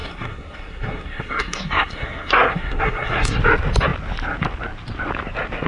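Dog panting close by in short irregular puffs, with rustling and a couple of sharp knocks near the middle.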